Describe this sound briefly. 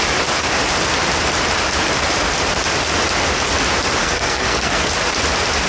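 Steady thunderstorm rain falling: a dense, even hiss with fine scattered drop ticks, holding at one level throughout.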